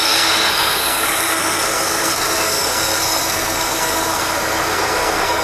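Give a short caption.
An engine running steadily at a constant speed, with a steady hum over an even mechanical noise.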